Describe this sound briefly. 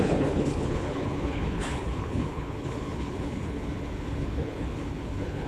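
Cabin noise of an SMRT C751B (Kawasaki–Nippon Sharyo) metro car running at speed: a steady rumble of wheels on rail with faint motor tones.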